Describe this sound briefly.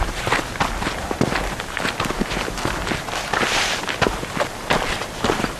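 Water trickling and dripping off a seeping rock face in a steady splashing hiss.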